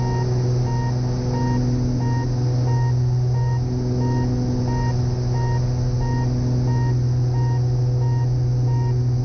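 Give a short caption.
Steady drone of a twin-engine light aircraft in flight, heard through the cockpit intercom audio feed, with a strong low hum.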